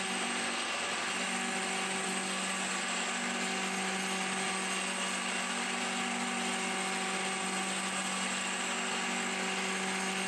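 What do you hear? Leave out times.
CNC milling machine spindle running with an end mill cutting a pocket in cast iron: a steady machine hum with a constant pitch over the hiss of the cut.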